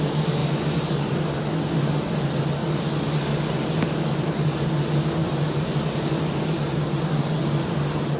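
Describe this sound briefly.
Gravity-feed spray gun hissing steadily as it sprays clear lacquer over a painted motorcycle fuel tank, with a steady low hum underneath.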